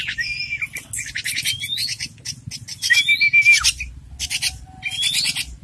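Young oriental magpie-robin (kacer) chick calling: raspy chirps mixed with short rising whistles, repeating every second or two.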